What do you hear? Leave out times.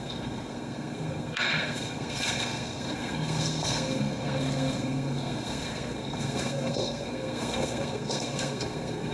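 Hands working chapati dough in a stainless-steel mixing bowl.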